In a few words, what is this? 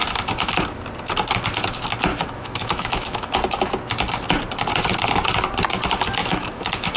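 keyboard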